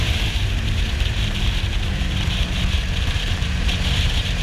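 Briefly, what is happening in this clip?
Motorcycle engine heard from onboard while riding at speed, its revs rising and falling several times with throttle and gear changes, over a constant rush of wind.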